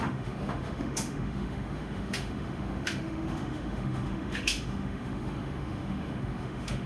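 Room tone: a steady low hum, with about seven light, sharp clicks and taps scattered through it.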